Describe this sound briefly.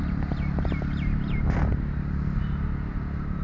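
A steady low engine hum runs throughout.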